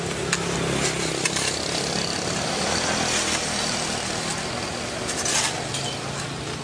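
A motor engine running steadily, its low hum rising and falling slightly in pitch, with a few sharp clicks and knocks over it.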